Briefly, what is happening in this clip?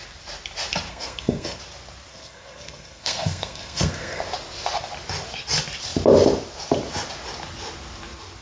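Swiss white shepherd puppy chewing and tugging at a knotted cotton rope toy.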